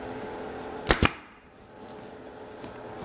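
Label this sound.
staple gun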